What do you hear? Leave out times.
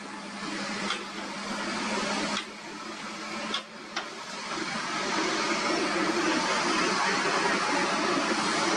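Heavy diesel machinery running: an excavator's and a dump truck's engines give a steady drone with a low hum.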